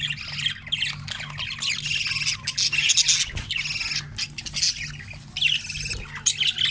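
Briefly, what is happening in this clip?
Budgerigars chattering and squawking, a busy stream of overlapping high, scratchy calls with only brief pauses.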